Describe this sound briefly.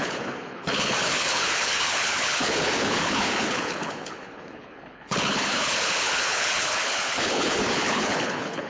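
A 30-shot, 500-gram consumer fireworks cake firing: launches and aerial bursts follow so closely that they run together almost without a break, in repeated loud waves that restart several times.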